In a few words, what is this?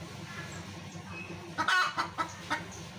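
chicken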